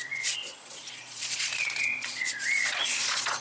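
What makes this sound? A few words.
paper page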